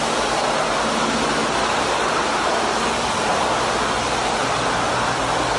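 Jetted tub running: a steady rush of churning water from the jets, with a low hum from the pump underneath.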